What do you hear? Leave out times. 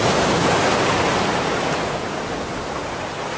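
Ocean surf.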